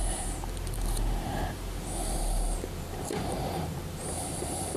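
Soft breathing close to the microphone, three breaths about two seconds apart, with one light click of handling about three seconds in.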